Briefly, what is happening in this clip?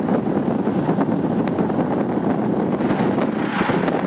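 Gusty severe-thunderstorm wind buffeting the microphone: a loud, continuous rush with rumbling gusts that rise and fall throughout.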